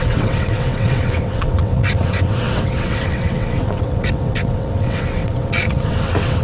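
Spinning reel on an ice-fishing rod being reeled in, a faint mechanical ticking of its gears. Over it come short sharp clicks: two pairs about a third of a second apart around the middle, and a single one near the end.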